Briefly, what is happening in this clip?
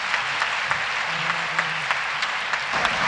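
Audience applauding: a steady patter of many hands clapping, with faint voices under it.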